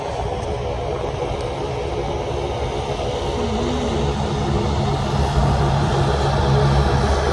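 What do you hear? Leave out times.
Airliner engines running on the runway: a steady rumble of jet engines.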